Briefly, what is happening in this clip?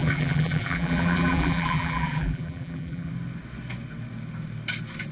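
1994 Pontiac Firebird Formula's LT1 V8 heard from inside the cabin during an autocross run.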